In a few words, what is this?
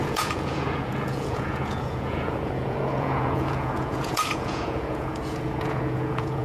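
softball bat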